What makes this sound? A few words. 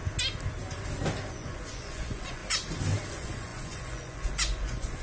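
finch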